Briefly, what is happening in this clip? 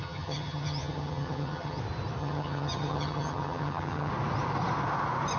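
Birds calling outdoors: scattered short high chirps.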